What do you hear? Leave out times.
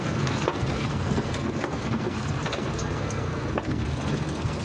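An old truck's engine running steadily as it drives over a rough, muddy dirt track, with constant rattling and clattering from the cab and body over the ruts.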